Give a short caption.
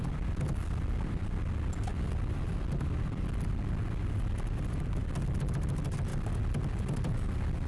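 Loud, steady rumbling noise from a faulty microphone, heaviest in the low end.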